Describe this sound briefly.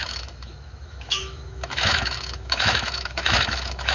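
Craftsman 25cc mini cultivator being pull-started: four rounds of quick starter-rope pulls, each a short rasping whir with clicks, and the engine does not catch.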